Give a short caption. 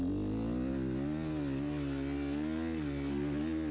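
Suzuki RM-Z 250 four-stroke single-cylinder motocross engine working hard under throttle up a steep sandy hill climb, its pitch rising and wavering with the throttle.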